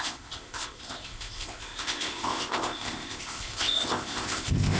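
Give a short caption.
Racing pigeons' wings flapping and clapping as the birds take off from the loft roof. Scattered wing strokes come earlier.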